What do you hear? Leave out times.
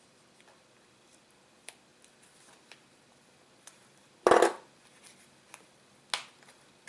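Small clicks and handling noise of hand tools working on a lithium-polymer battery pack, freeing its last cell, with three louder short crackling scrapes.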